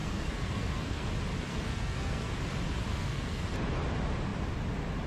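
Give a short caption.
Waterfall cascading over rock tiers: a steady rush of falling water.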